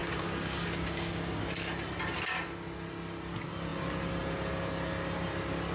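Power unit of a hydraulic rescue tool running steadily while firefighters work the tool on the crashed car, with a couple of sharp cracks about one and a half to two and a half seconds in.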